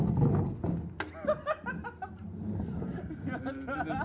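Young men laughing and exclaiming, starting with a loud outburst, with a sharp click about a second in.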